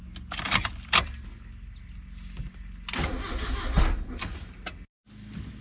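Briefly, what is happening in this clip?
Key clicks in the ignition.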